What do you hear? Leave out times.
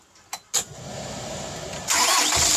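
Hyundai Coaster minibus's diesel engine being started: a few clicks, a short crank.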